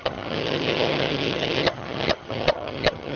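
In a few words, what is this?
paintball marker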